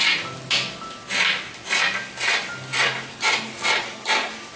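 Scissors cutting through a large sheet of linen fabric in a steady run of snips, about two a second.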